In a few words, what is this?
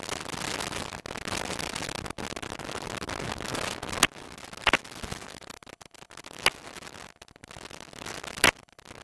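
aircraft intercom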